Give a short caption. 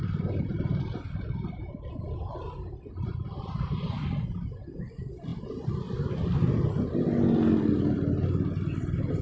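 Hero Splendor Plus motorcycle's small single-cylinder four-stroke engine running as the bike rides along at low town speed.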